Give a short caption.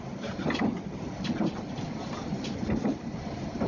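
Chikuho Electric Railway electric train running, heard from inside the car: a steady rumble with sharp wheel clacks over rail joints, several coming in quick pairs.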